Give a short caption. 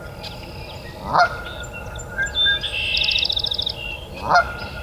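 Canada geese honking.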